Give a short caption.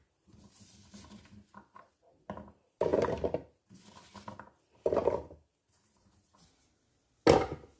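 Chunks of grapefruit, carrot and ginger dropped by hand into a plastic blender jug: a dozen or so separate, irregular thuds and knocks.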